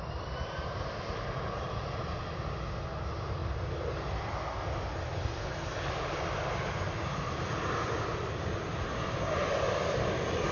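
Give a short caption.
Jet aircraft engines running as a plane passes.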